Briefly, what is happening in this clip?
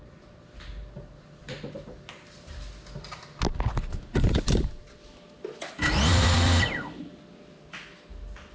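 GEPRC 35 cinewhoop's brushless motors and propellers whirring in short bursts.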